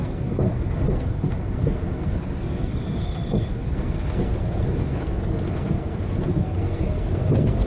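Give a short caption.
A car driving on a highway, heard from inside the cabin: steady engine and tyre rumble, with a few sharp knocks and several brief high beeps.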